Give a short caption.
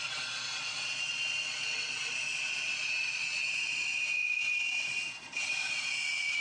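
Bandsaw motor running.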